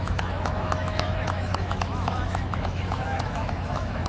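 Quick, irregular footfalls of a handler and dog trotting on grass, over distant voices and a steady low hum.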